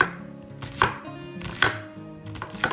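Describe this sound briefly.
Kitchen knife chopping an onion on a wooden cutting board.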